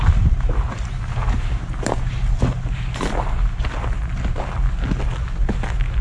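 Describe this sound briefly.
Footsteps walking on a gravelly dirt path, an irregular run of short crunching steps, over a steady low rumble.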